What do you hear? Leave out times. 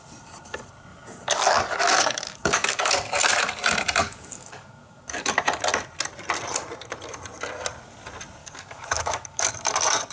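Plastic toy playset being handled: bursts of hard clicking and clattering as small die-cast Micro Machines cars are set down and pushed about and plastic parts are knocked and moved, with short pauses between bursts.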